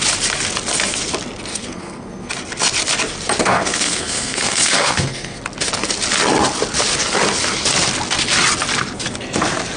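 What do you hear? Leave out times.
Padded paper mailer envelope being torn open by hand: irregular bursts of crinkling and ripping paper.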